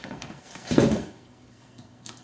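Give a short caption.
Styrofoam packing being pulled out of a cardboard TV box, scraping and rubbing against the cardboard in several short bursts.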